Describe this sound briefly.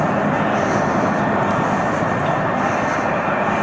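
Steady engine drone at an even level, with no revving or breaks.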